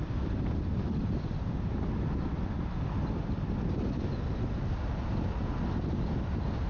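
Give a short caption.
Strong wind buffeting the microphone: a loud, steady, rough rumble.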